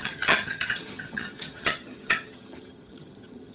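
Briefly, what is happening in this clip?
Kitchen knife cutting through a nori-wrapped sushi roll, its blade clinking and scraping against the ceramic plate beneath.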